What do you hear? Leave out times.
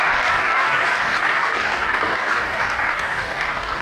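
Spectator crowd applauding in a large sports hall after a point, the clapping slowly dying away.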